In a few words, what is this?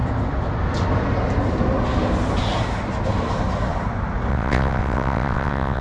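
car engine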